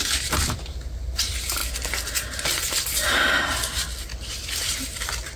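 Clear plastic PET tape being unrolled and handled, its film rustling and crinkling, with a sharp click about half a second in and a longer rustle near the middle.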